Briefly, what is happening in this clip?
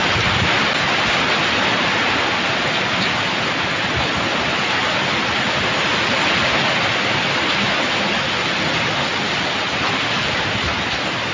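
Typhoon rain pouring heavily in a steady rush.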